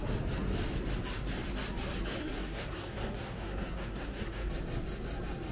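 Indian Railways passenger train, an electric locomotive followed by its coaches, passing close on the next track as heard from aboard a moving train: a loud, steady rumble of wheels on rail with a fast, even pulsing clatter in the rushing hiss.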